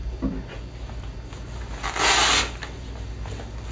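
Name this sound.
velcro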